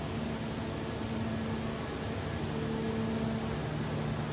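A steady low mechanical drone, with a few steady low tones, over an even hiss.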